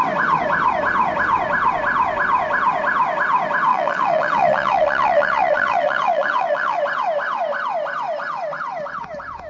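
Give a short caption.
Emergency-vehicle siren in a fast yelp.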